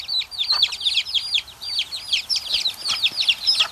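A brood of baby chicks peeping continuously: many short, high, downward-sliding peeps overlapping, several each second.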